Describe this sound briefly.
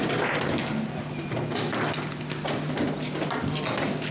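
Chess pieces clacking down on boards and chess clock buttons being pressed, many games at once.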